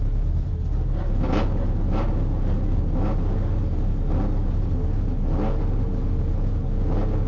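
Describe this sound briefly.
Race car running hard on track.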